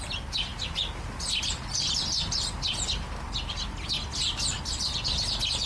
Flying sparrows in the garden, early morning. Light shower.
Vols de moineaux dans le jardin, au petit matin. Pluie fine.